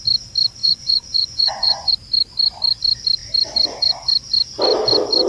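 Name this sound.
cricket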